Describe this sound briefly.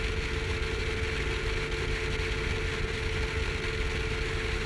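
Bass boat running fast on plane: outboard engine drone under heavy wind and rushing water.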